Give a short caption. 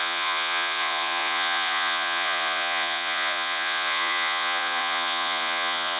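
Handheld electric angle grinder cutting ceramic tile, running without a break, its motor pitch wavering up and down as the blade bites.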